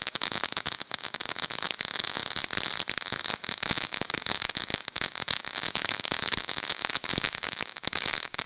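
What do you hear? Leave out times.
Flakkas Lesli F1 ground firework, a strip of flash-pressed pellets with crackling, going off: a loud, dense, rapid run of crackling pops with a steady hiss.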